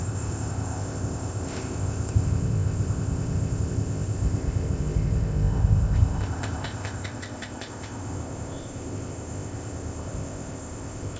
Soundscapes > Urban
250818 2933 PH Distant thunder in the evening
Distant thunder in the evening. I recorded this file at about 10:00PM, from the terrace of a house located at Santa Monica Heights, which is a costal residential area near Calapan city (oriental Mindoro, Philippines). One can hear the evening atmosphere of this place : insects, distant noises like traffic hum, voices, people singing (probably in a party or with karaoke), people walking in the street or eating dinner at home, dogs barking, and above all, some far thunder rolls, announcing a thunderstorm coming later in the night. Recorded in August 2025 with an Olympus LS-P4 and a Rode Stereo videomic X (SVMX). Fade in/out applied in Audacity.
insects, ambience, evening, thunderstorm, thunder, traffic, voices, atmosphere, rolling, thunder-roll, singing, barking, suburban, field-recording, soundscape, deep, Calapan-city, crickets, people, Philippines, distant, dogs